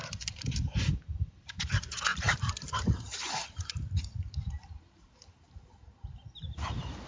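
A French bulldog's breathing sounds in irregular bursts, mixed with short clicks, going quiet for about two seconds past the middle before a steady hiss comes in near the end.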